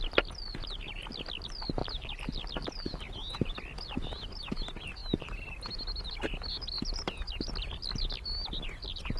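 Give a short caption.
Birds singing continuously outdoors, a dense run of quick high chirps and trills, over a low steady rumble with scattered faint clicks.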